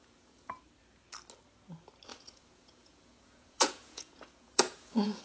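Spaghetti being eaten: quiet chewing with small mouth clicks, then two short, sharp slurps of noodle strands about a second apart near the end.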